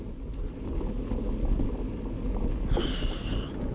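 Mountain bike rolling fast over a sandy dirt singletrack: a steady rumble of tyres and frame, with small rattles and clicks, and wind buffeting the bike-mounted camera's microphone. A brief high squeal comes about three seconds in.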